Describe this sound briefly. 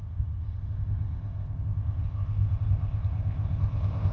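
Freight train of tank wagons passing close.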